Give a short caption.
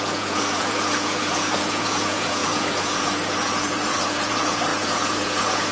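Reef aquarium's water circulation running: a steady wash of trickling, splashing water, with a faint steady hum from the pumps underneath.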